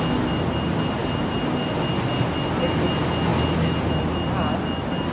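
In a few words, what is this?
jet engine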